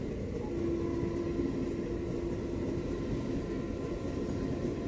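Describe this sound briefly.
Indian Railways passenger coaches rolling past at speed: a steady, loud rumble of wheels on rails with a clickety-clack over the rail joints, and a faint steady whine from the wheels now and then.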